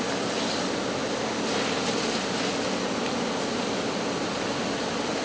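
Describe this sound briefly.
Structure fire burning, crackling with many sharp pops.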